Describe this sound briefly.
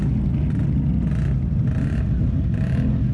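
ATV engines running and revving through a muddy water hole, with water and mud splashing.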